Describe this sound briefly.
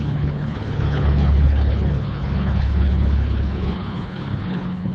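The four Pratt & Whitney R-1830 radial engines of a B-24 Liberator bomber at full takeoff power as it lifts off and climbs away.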